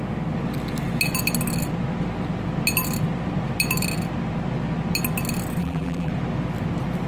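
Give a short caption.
Oyster shells clinking against a hard ceramic bowl as hands pry an oyster open: about five sharp, ringing clinks, some in short clusters, over a steady low hum.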